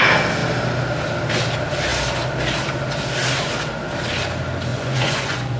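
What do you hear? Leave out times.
A hand rubbing oil into dry maida flour in a plastic bowl.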